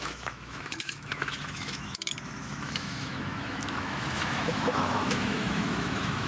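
Metal clinks and knocks of a pry tool working at the hub's centre cap on a Ford Focus rear brake drum. From about two seconds in, a rumbling, grainy noise swells and then cuts off suddenly at the end.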